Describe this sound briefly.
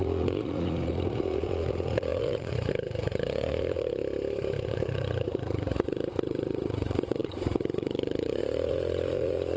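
Kawasaki KLX 125's single-cylinder four-stroke engine running under way, its pitch climbing and dropping back several times as it accelerates.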